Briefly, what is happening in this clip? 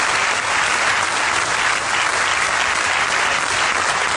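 Audience applauding steadily, the dense clatter of many hands clapping at once.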